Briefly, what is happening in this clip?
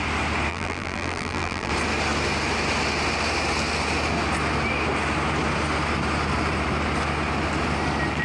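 Cargo ship's machinery running at the quay: a steady low hum made of several deep tones.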